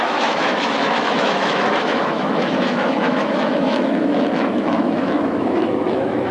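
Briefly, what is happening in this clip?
Grumman F-14 Tomcat's twin jet engines roaring as it flies a display manoeuvre, a steady loud roar with a rapid crackle through most of it.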